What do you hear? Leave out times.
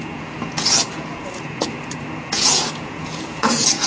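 A wooden spatula stirring thick tomato sauce in a nonstick frying pan, with irregular scrapes and knocks against the pan, over a faint steady hum.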